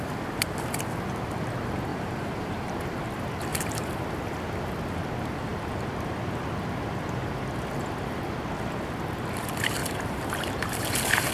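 Steady wash of river water with a couple of faint clicks, then splashing near the end as a released walleye thrashes free in the shallows.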